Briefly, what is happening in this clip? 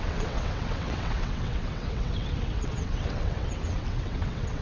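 Steady rain falling and pattering, with a few short faint high bird calls now and then.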